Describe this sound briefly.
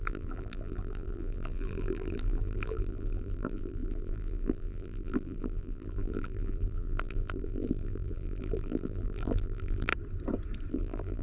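Underwater sound picked up by a snorkeller's camera.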